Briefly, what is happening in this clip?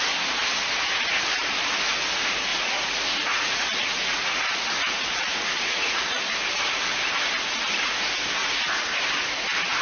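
Steady rain falling: an even hiss of drops, dotted with many small ticks.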